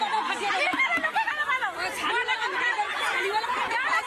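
Crowd chatter: many women's voices talking over one another, with no single voice clear.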